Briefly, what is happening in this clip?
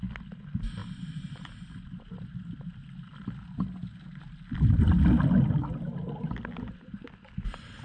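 A scuba diver breathing through a regulator underwater.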